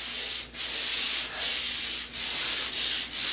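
Sandpaper on a swivel-head pole sander rubbing back and forth across a bare drywall ceiling: a run of about six hissing strokes, each under a second, coming quicker near the end. This is the ceiling being sanded smooth after popcorn removal, ready for primer.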